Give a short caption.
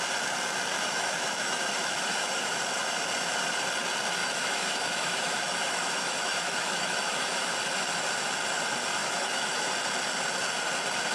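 Gas torch flame burning steadily with a constant hiss as it heats a silver nugget toward melting.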